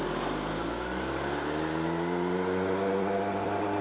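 Kawasaki ZX-10R's inline-four engine accelerating, its pitch rising steadily over the first few seconds and then holding at a steady higher speed.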